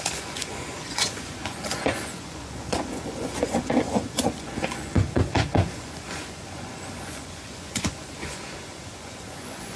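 Light clicks and taps of trading cards and hard plastic card holders being handled and set down on a table, with a quick run of sharper clicks about halfway through.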